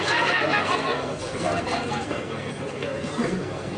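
Background chatter of many people talking at once in a large hall, with no words clear.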